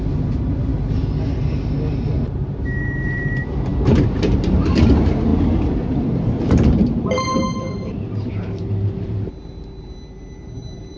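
Electric commuter train running slowly into a station, then its sliding passenger doors opening, with a single beep about two and a half seconds in and bumps and clatter as passengers step down onto the platform. A short beeping chime sounds near seven and a half seconds in, and after that the noise drops to the standing train's steady hum.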